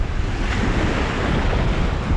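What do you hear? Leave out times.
Wind buffeting the microphone, with small waves breaking and washing onto the shore.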